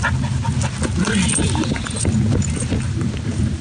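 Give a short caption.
A dog panting.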